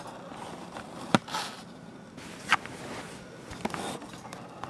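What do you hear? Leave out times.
A cat rustling paper and bedding as it moves about.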